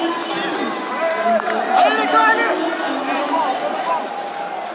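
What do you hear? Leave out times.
Indistinct overlapping voices of a rugby stadium crowd and players, with no clear words.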